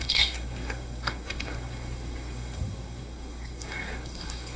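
One sharp click and a few light ticks as a carton of beef stock is handled and opened. Near the end, stock starts pouring from the carton into an enamelled pot over browned beef and onions.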